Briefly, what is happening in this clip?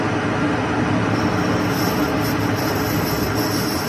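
Metal lathe running, its cutting tool machining a brass ring held in the three-jaw chuck, with a steady machine hum and cutting noise.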